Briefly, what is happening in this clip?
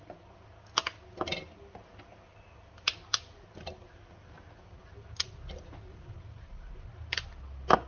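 Scattered sharp clicks and taps of kitchen prep: red chilies being stemmed and dropped into a plastic chopper bowl.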